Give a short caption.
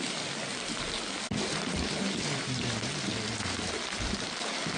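Steady rain falling.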